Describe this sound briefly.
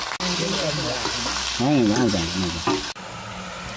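Chunks of goat meat sizzling in hot oil in a black iron kadhai, stirred and turned with a steel ladle.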